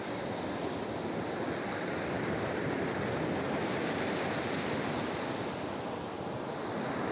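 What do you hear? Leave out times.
Ocean surf breaking and washing up a sandy beach.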